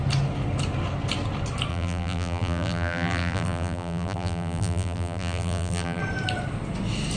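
Eating by hand from steel dishes: irregular small clicks and clinks of fingers and bangles against a steel plate and bowl, over a steady low hum.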